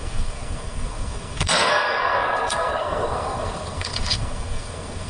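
A single shot from a Llama XV Especial .22 LR pistol about one and a half seconds in, a sharp crack with a ringing echo that fades over about a second. It is followed by several light metallic clicks of the pistol being handled.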